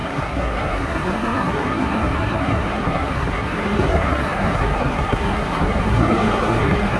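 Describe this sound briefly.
Freshly overhauled diesel engine of a Mercedes-Benz 1417 truck running steadily under way, heard from inside the cab.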